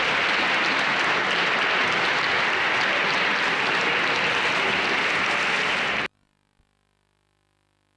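Concert-hall audience applauding, a dense steady patter of many hands clapping; it cuts off suddenly about six seconds in.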